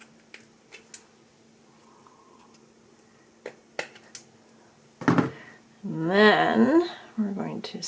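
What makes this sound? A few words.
pliers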